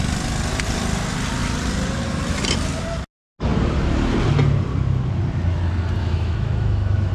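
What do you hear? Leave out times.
Street traffic noise: motor vehicle and motorbike engines running steadily.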